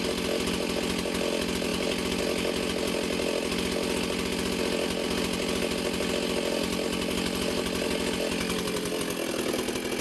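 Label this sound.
chainsaw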